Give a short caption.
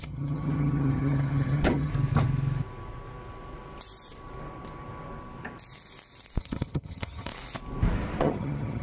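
Metalworking at a bench vise in short, cut-together clips.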